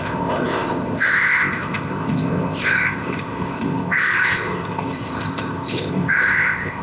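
A bird cawing four times, a second or two apart, over faint scattered metallic clicks from a spanner on the engine's timing chain tensioner bolts.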